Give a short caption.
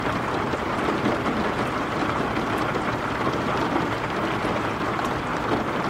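Steady rain falling, faint, an even hiss with scattered ticks of individual drops.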